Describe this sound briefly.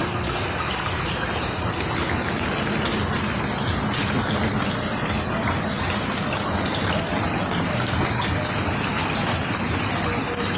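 Muddy floodwater from heavy rain gushing steadily along a street and into a house.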